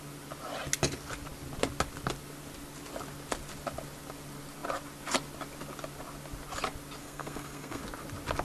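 Cellophane shrink wrap being torn and crinkled off a cardboard trading-card box, with irregular crackles and sharp snaps.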